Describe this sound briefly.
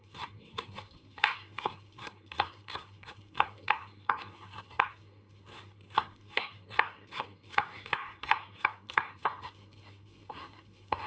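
Kitchen knife slicing garlic on a cutting board.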